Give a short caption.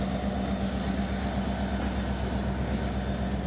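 Freight train cars rolling past: wheels clicking over rail joints and squealing against the rails, with a steady low diesel drone underneath.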